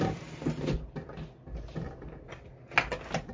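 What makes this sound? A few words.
handling noise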